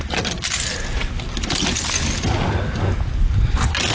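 Icicles and freezing-rain ice on a car's rear bumper clinking and snapping as a gloved hand breaks them off: a run of small sharp cracks and tinkles, with louder crunching about two seconds in and again near the end.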